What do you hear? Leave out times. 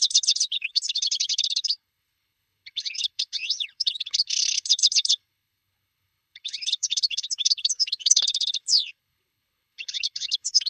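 European goldfinch singing.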